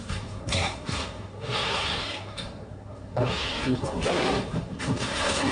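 Whirlpool WFO3P33DLXUK dishwasher running its final rinse: water sprays and swishes inside the tub in irregular surges. Knocks and clatters are heard, the loudest about four seconds in.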